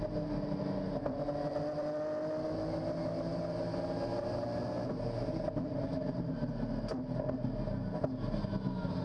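In-cabin sound of a race car's modified BMW S54 straight-six running hard, its note changing in the second half as the car slows for a corner. Two sharp clicks come through partway through.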